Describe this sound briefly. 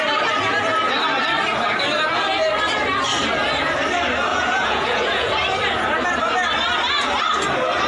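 Many voices at once, a steady crowd babble with no single voice standing out.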